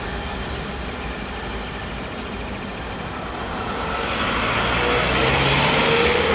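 Freight train hauled by GE diesel locomotives running by, a steady rumble of engines and rolling wheels that grows louder in the last couple of seconds, then cuts off suddenly.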